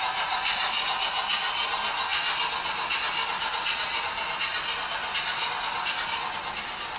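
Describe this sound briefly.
TT-scale model steam train with passenger coaches running on the layout track: a fast, rhythmic clatter that slowly fades as the train draws away.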